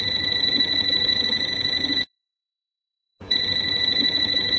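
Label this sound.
multimeter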